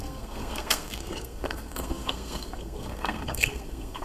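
Close-up chewing of Samyang carbonara noodles, with many scattered sharp clicks and smacks.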